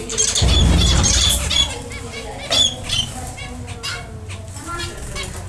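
Diamond doves flapping their wings in a wire cage, with a loud burst of wingbeats about half a second in. Faint high chirps can be heard in between.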